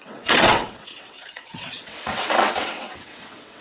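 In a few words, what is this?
door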